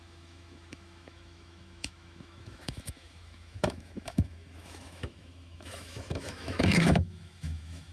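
Handling noise from a tablet being moved and set down: scattered sharp clicks and taps, then a loud rubbing scrape about six and a half seconds in, over a low steady hum.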